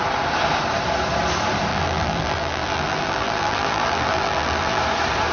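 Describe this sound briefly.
Plasser & Theurer 08-32 U ballast tamping machine at work: its diesel engine running steadily under the vibrating tamping tines as they squeeze the ballast.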